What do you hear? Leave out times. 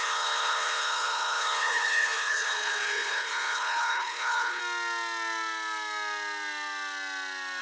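Homemade 9/12-port electric siren with vanes in its rotor, sounding an attack signal.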